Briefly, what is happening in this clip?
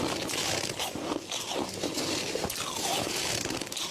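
Soft, powdery freezer frost being bitten and chewed close to a clip-on microphone: a dense, continuous run of crunches and crackles.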